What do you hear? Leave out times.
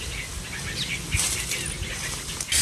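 Small birds chirping over quiet outdoor ambience.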